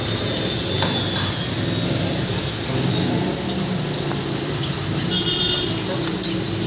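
A steady low mechanical hum, like a motor or engine running, with a few faint short high-pitched chirps about five seconds in.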